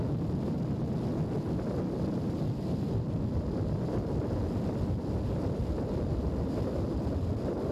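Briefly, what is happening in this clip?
Steady, loud wind rush on a helmet-mounted camera microphone while riding a Junak M12 Vintage 125 cc motorcycle, with the motorcycle's running blended into the noise.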